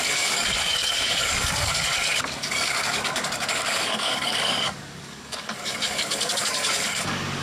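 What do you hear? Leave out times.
Small carved wooden piece being ground against a hand-cranked grinding wheel.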